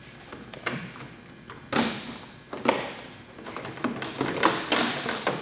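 Plastic windshield cowl cover of a VW Mk4 Golf/Jetta being lifted and pulled out by hand, rattling and scraping in a run of short bursts, loudest a little before halfway and again near the end.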